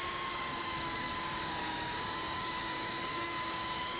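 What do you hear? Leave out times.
FPV quadcopter's brushless motors and propellers whining steadily over a rushing hiss, the pitch dipping and rising slightly with throttle as the drone banks and rolls.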